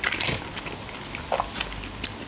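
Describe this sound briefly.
A person biting into and chewing a baked sushi roll topped with melted cheese, with many small wet mouth clicks scattered through the chewing.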